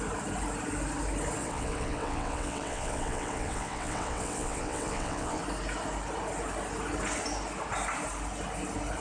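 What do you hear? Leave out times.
Hot steel rolling mill in operation: a steady, loud drone of roll stands and their drives, with a low steady hum and a few metallic clanks.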